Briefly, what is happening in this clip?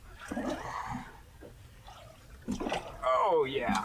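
Indistinct talk on a small boat.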